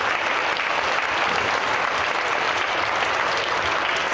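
Large audience of children and adults applauding, many hands clapping steadily.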